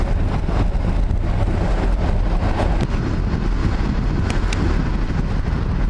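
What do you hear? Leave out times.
Passenger train running at speed, heard from inside the carriage: a steady rumble of wheels on the rails mixed with rushing air noise.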